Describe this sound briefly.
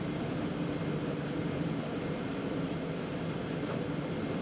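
Steady cabin noise of a Boeing 777-200ER taxiing, with the engines at low power and the air-conditioning running.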